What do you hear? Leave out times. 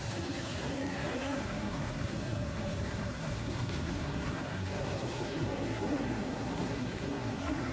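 CSX double-stack intermodal freight train's well cars rolling past at speed: a loud, steady rumble and rattle of steel wheels on rail, with faint wavering wheel squeal.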